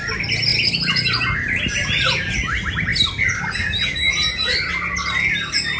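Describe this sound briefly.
Caged white-rumped shamas singing, several birds' rapid, varied phrases overlapping without a break, over a low background rumble.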